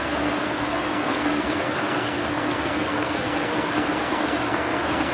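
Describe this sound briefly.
Heavy rain falling steadily, a dense hiss of drops on wet ground, with a steady low hum underneath.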